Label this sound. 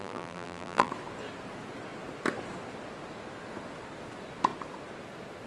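tennis ball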